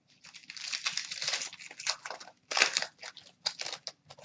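Foil wrapper of an Upper Deck Trilogy hockey card pack crinkling and tearing as it is opened by hand, in a run of irregular crackles.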